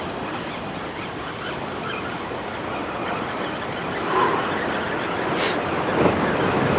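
Ocean surf washing against the jetty's boulders, a steady rushing noise. There is a single sharp click a little past the middle.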